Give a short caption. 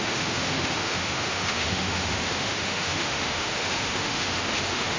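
Heavy, steady rain with rolls of thunder.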